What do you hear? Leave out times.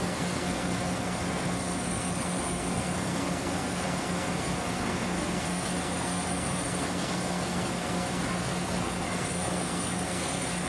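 Royal Master Generation X guidewire centerless grinder running: a steady machine noise with a constant low hum.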